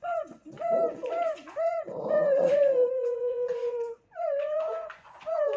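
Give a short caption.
Small dog whining and howling: a run of short high whines.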